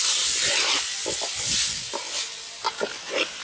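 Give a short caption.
Onion, green chilli and raw goat lung and liver pieces sizzling in oil in a large aluminium kadai, stirred with a steel ladle that scrapes and clinks against the pan.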